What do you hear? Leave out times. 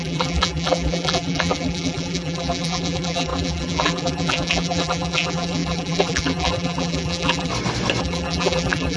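Metal burnisher rubbing hard over press-and-peel transfer paper on a sterling silver piece, with scattered sharp clicks and scrapes as the tool slips off the silver's edge. A steady low hum runs underneath.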